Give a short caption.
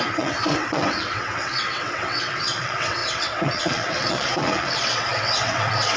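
Small birds chirping over and over in the background, with a series of sharp clicks and knocks from a rotary screen-printing press being handled.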